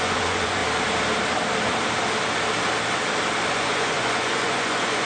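2010 Toyota Camry's 2GR-FE 3.5-litre V6 idling steadily while warming up after a cold start, at 161,500 miles.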